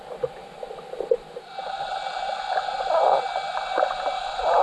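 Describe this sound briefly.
Underwater lake ambience picked up by a submerged camera: faint water noise with scattered small clicks and crackles.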